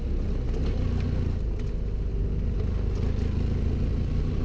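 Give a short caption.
Adventure motorcycle engine running while riding, steady and loud, its pitch rising and falling a few times with the throttle.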